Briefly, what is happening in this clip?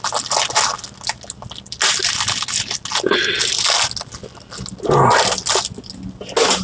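Close crunching and crinkling from a takeaway meal being handled and eaten: short irregular rustles and crackles of packaging and food.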